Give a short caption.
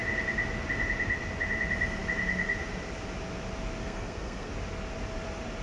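Taichung MRT Green Line metro train departing a station.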